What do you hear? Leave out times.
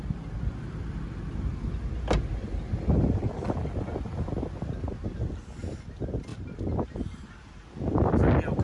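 Low rumbling noise from wind and handling on a handheld phone microphone.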